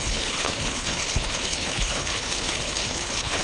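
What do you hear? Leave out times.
Two indoor sparkler sticks fizzing steadily as they burn, with scattered sharp crackles.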